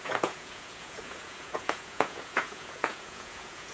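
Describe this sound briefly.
Irregular light metallic clicks and taps of thin steel wires against an electric motor's end shield and bearing cap as they are worked through its bolt holes, over a steady faint hiss.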